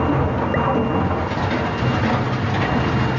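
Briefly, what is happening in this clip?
Twin-shaft industrial shredder running under load, a steady motor hum under the continuous crunching and crackling of its cutter shafts tearing through paper and plastic waste.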